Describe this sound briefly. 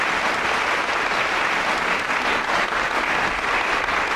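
Audience applauding, breaking out abruptly and holding steady.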